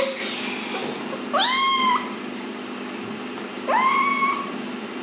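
Kitten mewing three times, about two seconds apart: short high calls that swoop up and then hold.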